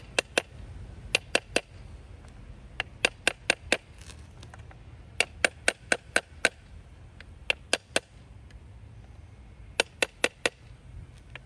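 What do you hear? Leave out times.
Hammer tapping on the rusted metal base plate of an old Robbins & Meyers fan around two seized, oiled screws, to shake them loose.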